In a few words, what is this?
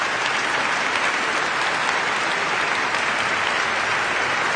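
applause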